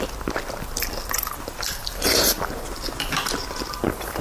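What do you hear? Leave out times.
Close-miked eating: irregular wet chewing, biting and lip smacks as a person eats soft noodles in sauce.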